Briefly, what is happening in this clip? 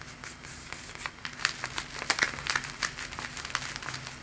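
Fingers rubbing and pressing paper stickers onto a paper sticker book: soft paper rustling and scratching.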